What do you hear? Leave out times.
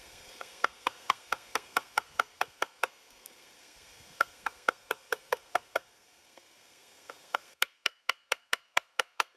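Wooden mallet striking a chisel to hollow out the bowl of a carved wooden cup (kuksa).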